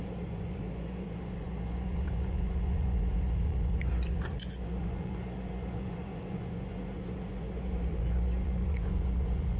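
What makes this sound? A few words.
reel parts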